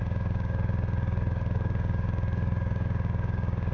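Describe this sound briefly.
Air-cooled BAWAD hybrid outboard motor running steadily at trolling speed: an even, fast pulsing beat with a constant whine above it.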